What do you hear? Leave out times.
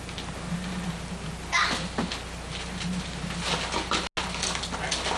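Gift wrapping paper rustling and tearing as a present is unwrapped.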